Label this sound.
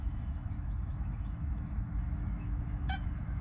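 goose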